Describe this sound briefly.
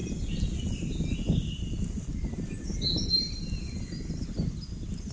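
Wind buffeting the microphone with a low, uneven rumble, while small birds chirp and whistle in the background.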